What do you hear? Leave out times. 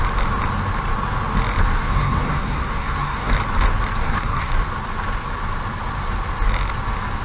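Car driving slowly, its engine and tyre noise steady as heard from inside the cabin, with a few faint clicks.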